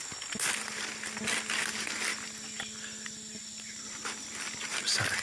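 Footsteps crunching and rustling through dry leaf litter on a forest floor, a few uneven steps, then a pause of a second or two near the middle before the walking resumes.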